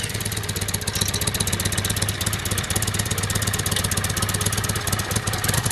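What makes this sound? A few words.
motorcycle engine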